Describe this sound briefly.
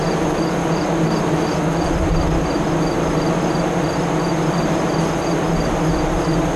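Honey bees buzzing at a busy hive entrance in a steady, low hum, with occasional low rumbles.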